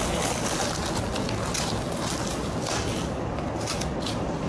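Light clicks and rustles of picture frames and their paper and cardboard inserts being handled, with one sharp click about three seconds in, over a steady low room hum.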